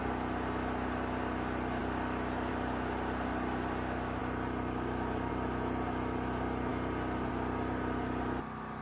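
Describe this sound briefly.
Engine-driven spray pump running steadily.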